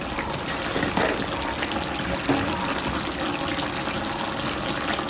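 Chicken pieces simmering in their own released juices in an open kadai: a steady, quiet bubbling sizzle, with a couple of light clicks about half a second in.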